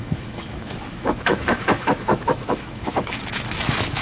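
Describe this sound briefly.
A beagle puppy playing with plush toys on a quilted couch.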